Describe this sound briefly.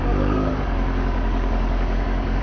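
A vehicle engine idling steadily.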